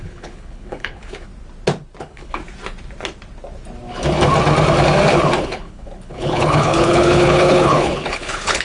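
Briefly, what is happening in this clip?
Electric sewing machine stitching a folded tarp strap.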